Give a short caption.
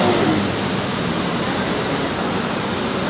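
Street traffic.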